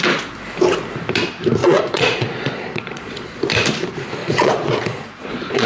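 Electric heated-blade tire cutter working across the tread of a Hoosier dirt late model racing tire, cutting grooves and sipes. It gives a run of short, sharp strokes, roughly two a second at uneven spacing.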